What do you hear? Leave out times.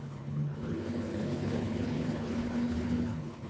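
Caterpillar 3406E diesel of a Peterbilt 379, heard from inside the cab while pulling up through the gears of its 18-speed transmission.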